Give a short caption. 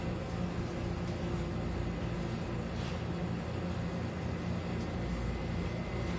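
Aquarium pump running steadily: a low mechanical hum under a noisy hiss.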